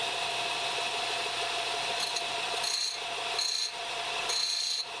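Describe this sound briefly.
Bench disc sander with a 120-grit disc running steadily, its motor giving a constant hum.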